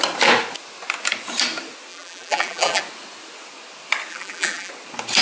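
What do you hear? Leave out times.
Plastic building-block parts clicking as they are fitted and handled.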